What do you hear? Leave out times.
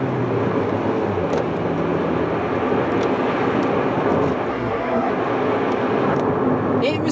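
Toyota Yaris 1.3 VVT-i four-cylinder engine with a sports exhaust, heard from inside the cabin.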